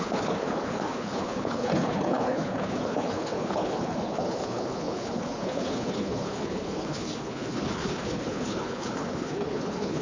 Dzerginsk, Nikolo-Ugreshsky Monastery, inside Spaso-Preobragensky Cathedral
Province of Moscow, Russia, 22 May, 16:00